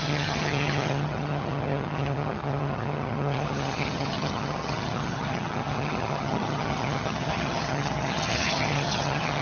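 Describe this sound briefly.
Small electric radio-controlled speedboat running across choppy water, heard as a steady hum and hiss over water noise.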